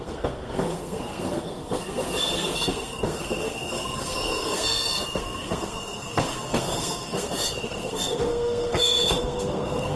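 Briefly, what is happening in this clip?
Class 465 Networker electric multiple unit running, its wheels clicking sharply over rail joints above a steady rumble.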